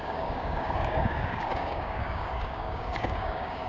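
Riding a road bike: wind rushing and buffeting the microphone over the steady hum of the tyres rolling on pavement, with a few faint clicks.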